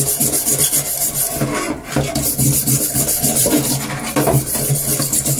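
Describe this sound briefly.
Steel wire brush scrubbing a mild steel plate in a stainless steel sink, in runs of rasping strokes broken by short pauses. The brush is scouring off mill scale and rust loosened by a soak in sulfuric-acid drain cleaner.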